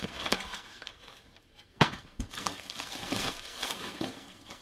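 Cardboard shipping box being opened by hand: its flaps are pulled back and rustle and scrape, with one sharp knock about two seconds in.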